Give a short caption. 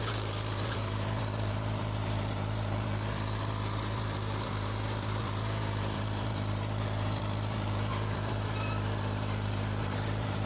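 Farm tractor engine running steadily, one even low note, while the tractor pulls a disc harrow through the soil, heard from the driver's seat close to the upright exhaust stack.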